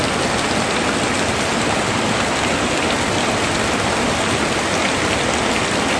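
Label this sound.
rain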